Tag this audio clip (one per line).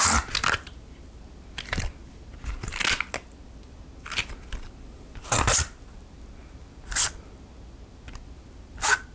creak
foley
handle
mask
rubber
silicone
slip
squeak
stretch
water